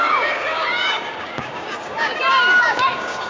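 Women footballers shouting and calling to one another on the pitch: several short, high-pitched calls.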